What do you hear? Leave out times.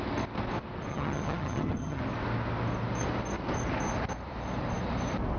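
Diesel engines of heavy articulated lorries running as they pass close and go round a roundabout, with tyre and road noise; the low engine rumble is steady throughout.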